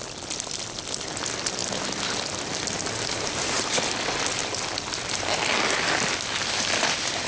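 A steady crackling hiss with louder rustles of a sleeping bag as the person inside it shifts, the strongest about five and a half and six and a half seconds in.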